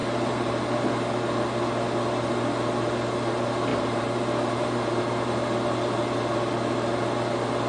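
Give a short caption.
A steady machine hum made of several fixed tones.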